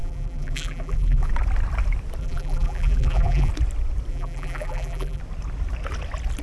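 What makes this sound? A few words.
kayak paddle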